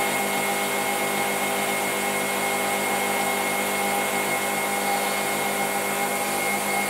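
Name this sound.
pottery wheel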